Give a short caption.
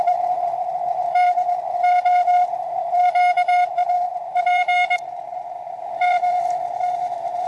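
Morse code (CW) on the 20-metre band from a homebuilt SW20 QRP transceiver: a single steady-pitched tone keyed on and off in dits and dahs over a constant hiss of band noise.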